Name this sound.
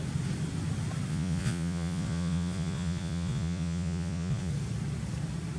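ambient noise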